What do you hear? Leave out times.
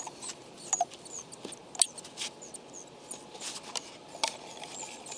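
Quick, irregular clicks and knocks of small metal hinges, screws and wooden parts being handled and fitted on a workbench.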